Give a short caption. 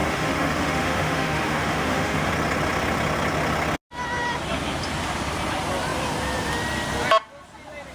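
Parade street noise: a semi tractor's diesel engine running close by under crowd voices.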